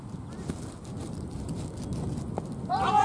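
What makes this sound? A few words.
shouting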